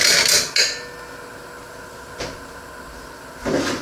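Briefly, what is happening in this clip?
Metal kitchen utensils clattering and jingling as a pair of tongs is put into a ceramic crock of cutlery.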